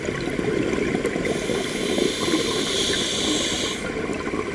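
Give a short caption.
Scuba diver's regulator breathing underwater: hissing inhalations alternate with longer stretches of rumbling exhaled bubbles, in several slow breath cycles.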